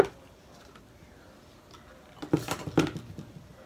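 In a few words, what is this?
plastic cups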